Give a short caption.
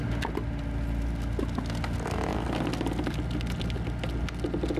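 A log cracking and splintering as it is forced onto a cross-shaped splitting blade by a Volvo mini excavator and hydraulic splitter, with the excavator's engine running steadily underneath.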